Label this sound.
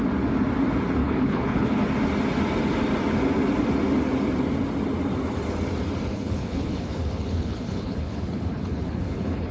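car wash dryer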